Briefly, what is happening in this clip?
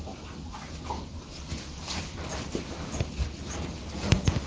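Grey Mangalitsa pig rooting and feeding among dry leaves and grain.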